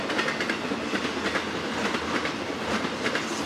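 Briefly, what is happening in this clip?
BNSF intermodal freight train of truck trailers on flatcars rolling past at a steady speed: a continuous noise of steel wheels on rail with a run of clicks as the wheels cross rail joints.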